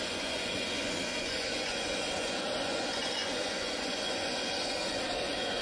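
High-powered propane wok burner running with a steady rushing noise, with a few faint clicks.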